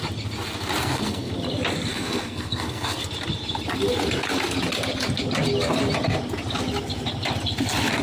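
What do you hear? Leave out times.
Woven plastic sacks of charcoal rustling and knocking as they are handled and loaded onto a truck.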